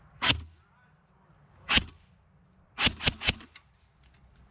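Airsoft gun firing five single shots, each a sharp snap: one about half a second in, another near two seconds, then three quick shots in close succession around three seconds in.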